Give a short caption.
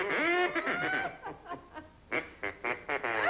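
Duck call blown in quick strings of quacks and honks that rise and fall in pitch, like talking, with short pauses between phrases.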